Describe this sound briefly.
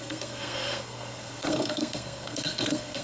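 Computer keyboard being typed on.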